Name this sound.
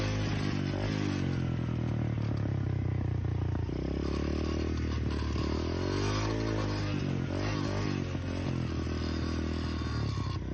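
dirt bike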